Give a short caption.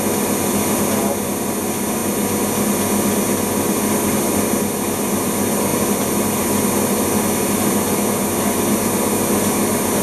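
Siemens Serie IQ WIQ1430 front-loading washing machine in its high-speed final spin: a steady motor whine over the rushing of the spinning drum.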